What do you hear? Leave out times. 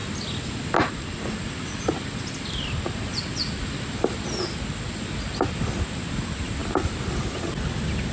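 Steel cleaver chopping raw chicken breast on a wooden cutting board.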